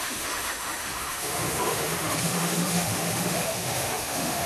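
Water from a garden hose spraying steadily onto the bare sheet-metal floor pan of a stripped Maruti 800, washing out sand and mud.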